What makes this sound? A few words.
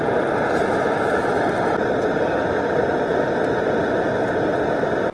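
noise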